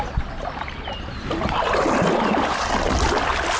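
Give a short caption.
Shallow river water splashing and sloshing close to the microphone around a landing net held in the current, with wind rumbling on the microphone.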